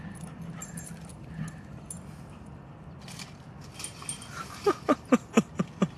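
A dog giving a quick run of about eight short yelps, each falling in pitch, over the last second and a half, with a faint steady low hum beneath.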